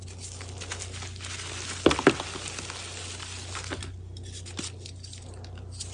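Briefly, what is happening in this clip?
Reformed gym chalk being crushed and crumbled by hand in a plastic tub: gritty crunching with sharp snaps as pieces break.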